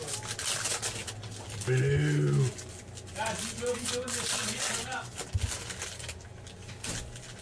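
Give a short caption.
Foil trading-card pack wrapper crinkling and cards being slid and handled, with many small crackles.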